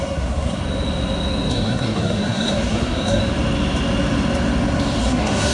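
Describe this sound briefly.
Diesel locomotive air horn on a BNSF GE AC44CW sounding the grade-crossing signal as a chord.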